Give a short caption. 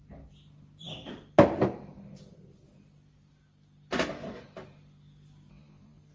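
Hard knocks of crockery being set down on a kitchen counter.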